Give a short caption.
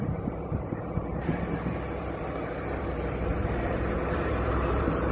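Rumble of a nearby road vehicle passing, with wind on the microphone.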